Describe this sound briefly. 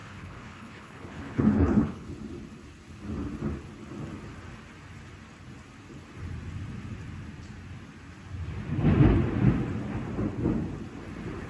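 Steady rain with thunder.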